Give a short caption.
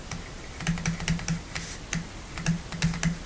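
Stylus tapping and scratching on a pen tablet as words are handwritten: faint, quick, irregular clicks, with a low hum that comes and goes.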